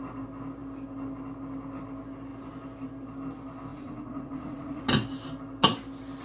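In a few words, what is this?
pastry blender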